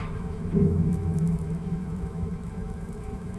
Anykščiai, Lithuania, railway bridge unheard
sound exploration of old railway bridge: contact microphones and electromagnetic antenna